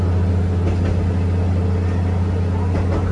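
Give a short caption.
Diesel railcar running, heard from inside the car: a steady low engine drone with a faint whine that slowly rises in pitch.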